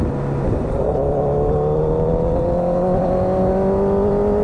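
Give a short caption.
Motorcycle engine running under way.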